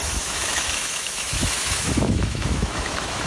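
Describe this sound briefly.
Skis hissing and scraping over packed snow.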